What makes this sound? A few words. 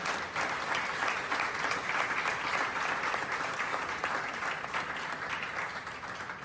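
applause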